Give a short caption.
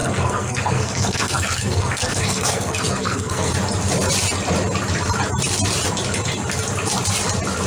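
Small red onions peeled with a kitchen knife: scattered light scrapes and crackles of dry onion skin over a steady background hiss.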